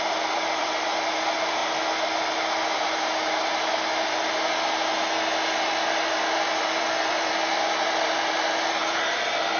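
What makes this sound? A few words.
hair dryer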